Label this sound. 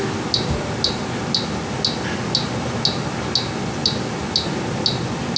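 toaster oven timer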